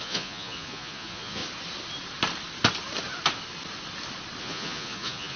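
About eight sharp clicks and knocks at irregular intervals, the loudest about two and a half seconds in, over a steady faint hiss.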